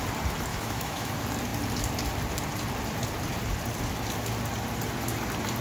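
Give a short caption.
Steady rain falling, with a few sharp drip ticks.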